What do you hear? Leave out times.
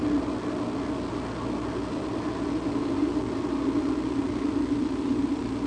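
A steady low mechanical drone, like an engine running, with no breaks or sharp sounds.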